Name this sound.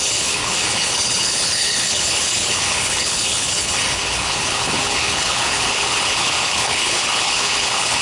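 rotary tool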